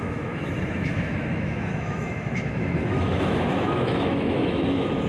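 Steady low rumble and rush of a boat cruising on the river, growing louder about three seconds in.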